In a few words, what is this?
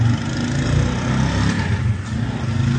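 rumble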